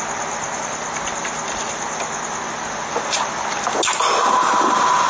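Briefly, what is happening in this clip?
Steady background hiss.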